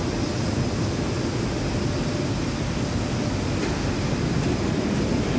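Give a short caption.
Steady, loud industrial rumble as a crane-held ladle pours molten iron into a steelmaking converter, with the melt shop's plant running.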